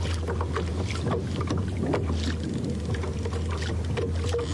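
Water slapping and ticking against a kayak hull as it rocks at sea, over a steady low wind rumble on the microphone.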